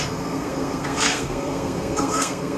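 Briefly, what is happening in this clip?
Steady rushing of a gas-fired bread oven's burner, with a handful of light sharp clinks scattered through it.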